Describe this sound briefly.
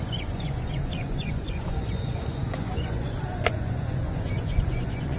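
Wind buffeting the microphone with a steady low rumble.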